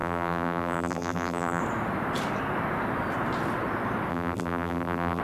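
Outdoor evening ambience: a steady rushing background noise, with a few faint high bird chirps about a second in.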